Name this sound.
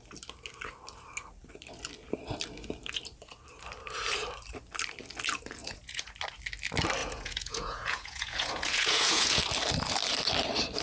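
chewing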